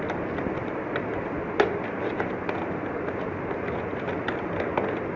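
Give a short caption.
Scattered light clicks and taps of a screwdriver and fingers on a projector's plastic casing as its screws are undone, over a steady background hiss.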